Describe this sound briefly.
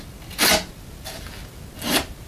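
Thin wooden shim strips being handled at a door frame: a few scattered sharp knocks of wood.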